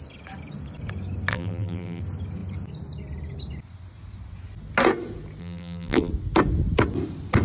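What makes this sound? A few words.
metal vessel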